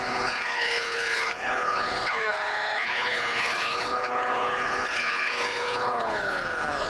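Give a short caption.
Electric hand planer running at full speed. Its whine dips in pitch each time the cutter bites into the Western red cedar paddle blank and rises again between strokes, over several passes.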